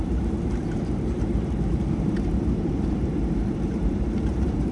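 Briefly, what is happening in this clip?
Steady low cabin rumble inside a Boeing 737-800 rolling along the ground after landing: the engines and the wheels on the pavement.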